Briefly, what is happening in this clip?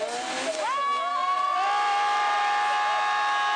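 Stunt sport-motorcycle engines revving in rising and falling sweeps.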